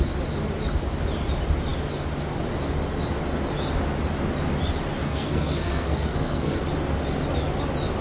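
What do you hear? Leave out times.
Steady wash of gentle surf on a sand beach.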